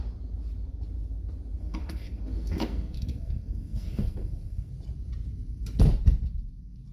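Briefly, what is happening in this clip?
Doors being opened and knocking shut.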